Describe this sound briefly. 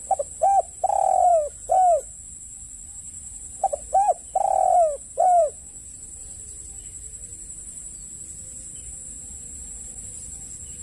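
Spotted dove cooing.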